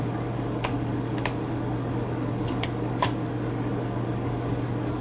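Scattered single clicks of computer controls, about half a dozen spread irregularly, the sharpest near the middle and near the end, over a faint steady low electrical hum.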